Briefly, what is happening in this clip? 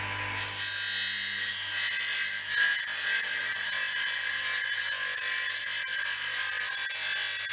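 Small table saw's motor running with a steady hum.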